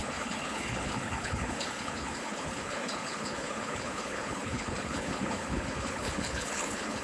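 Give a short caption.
Steady low rumbling background noise throughout, with no clear separate events standing out.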